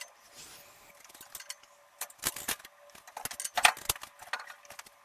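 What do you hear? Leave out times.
Scattered metal clanks, clicks and chain rattles from a Pittsburgh shop engine crane as an LS V8 engine is manoeuvred into the engine bay.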